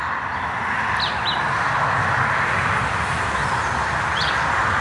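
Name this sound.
birds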